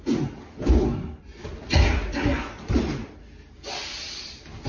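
Short forceful exhalations and grunts of effort, about five in a row, each with a dull thud of bodies and feet on the training mat, as a bear-hug hold from behind is being broken; the loudest comes about two seconds in.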